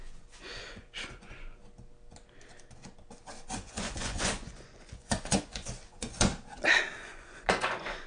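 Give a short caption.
Folding knife blade scraping and slicing along packing tape on a cardboard box, in irregular short strokes, with cardboard rubbing and rustling as the taped flap is worked open.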